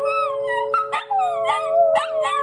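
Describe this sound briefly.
Miniature schnauzers howling along with a tornado siren. The dogs' wavering howls rise and fall over the siren's steady chord of two held tones.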